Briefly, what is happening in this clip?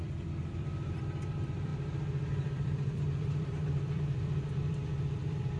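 Big Fendt tractor's engine running steadily under load, driving a wood chipper, heard from inside the cab as a loud, even drone.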